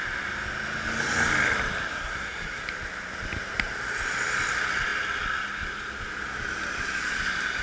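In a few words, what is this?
street traffic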